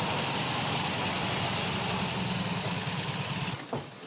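Vintage Volkswagen combi's air-cooled flat-four engine idling steadily. It stops a little before three and a half seconds in, followed by a single sharp click.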